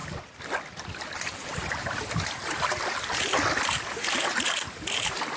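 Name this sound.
water lapping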